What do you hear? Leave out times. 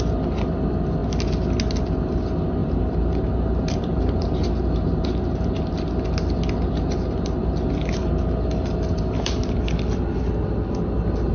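Scattered light clicks and taps over a steady hum.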